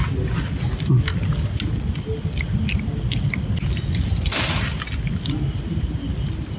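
Crickets trilling steadily at a high pitch, with faint wet squishing of hands rubbing masala paste into a pearl spot fish and one louder, sharp sound about four seconds in.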